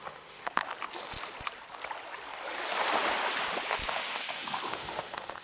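A small sea wave washes in over a beach of broken shells, swelling to a hiss about three seconds in and fading as it draws back. Scattered light clicks run through it.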